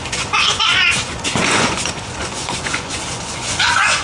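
A young child's high-pitched squeals and babbling, once about half a second in and again near the end, with a brief soft knock in between.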